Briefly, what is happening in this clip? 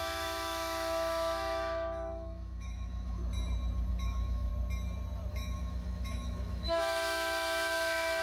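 Caltrain diesel locomotive's multi-tone air horn sounding five blasts, the last four long, long, short, long, the standard grade-crossing warning. A low engine rumble runs under the horn as the train approaches and passes close by.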